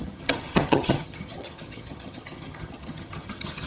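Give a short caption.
A dog's footsteps in dog boots on a wooden plank floor: soft, irregular thuds and scuffs as it steps about.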